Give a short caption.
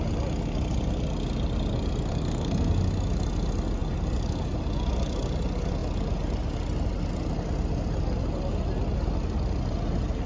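A large Amazon passenger riverboat's engine running steadily underway: a continuous low drone.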